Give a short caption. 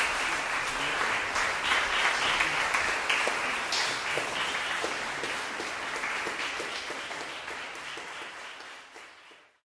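Concert audience applauding.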